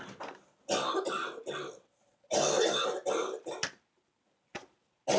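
A girl's voice making coughing, throat-clearing sounds rather than words, in several short bursts: two longer ones, a brief one, and another starting near the end.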